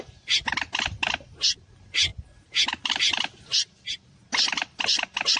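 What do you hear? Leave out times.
Bird-lure recording of mixed mandar (moorhen) and berkik (snipe) calls.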